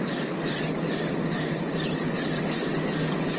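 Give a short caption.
Steady wind and lapping sea water along a rocky shoreline, with faint scattered bird chirps and a few light clicks.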